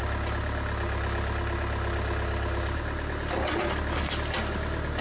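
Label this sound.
excavator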